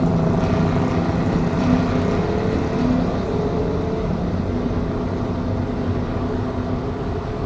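Road traffic: motorcycle and car engines running as they drive over a railway level crossing, slowly getting quieter.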